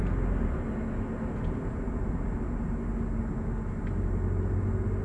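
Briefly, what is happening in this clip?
Engine and road noise inside a Hyundai Avante AD (Elantra) cabin in slow traffic: a steady low rumble.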